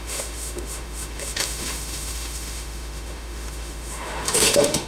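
Spatula scraping chopped hazelnuts out of a stainless steel bowl, the nuts pattering softly into a glass mixing bowl. A louder clatter with a sharp knock comes near the end.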